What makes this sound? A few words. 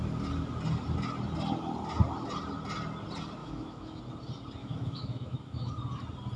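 vehicle engine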